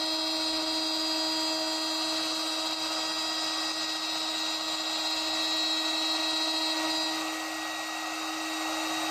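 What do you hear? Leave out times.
CNC router's HSD electrospindle running at speed.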